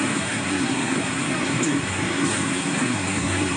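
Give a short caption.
Coated chicken pieces deep-frying in hot sunflower oil in a stainless-steel kadai: a steady sizzle with scattered pops and crackles.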